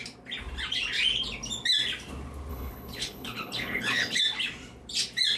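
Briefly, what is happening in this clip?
Pet budgerigars calling.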